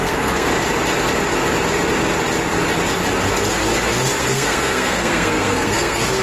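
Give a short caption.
Arctic Cat Pantera 550 cc two-stroke twin snowmobile engine idling, its speed drifting a little up and down.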